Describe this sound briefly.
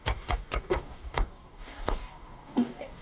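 Steel cleaver slicing bitter melon on a wooden chopping board.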